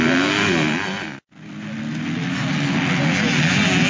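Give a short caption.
Motocross dirt-bike engines revving hard through the corners and accelerating away, the pitch climbing and dropping with throttle and gear changes.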